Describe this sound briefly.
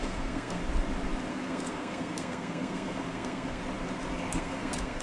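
Steady mechanical hum of room noise, like a fan running.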